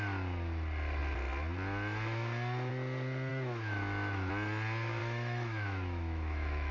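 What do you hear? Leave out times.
Ryobi RY25AXB 25cc two-stroke jet fan leaf blower running and being revved.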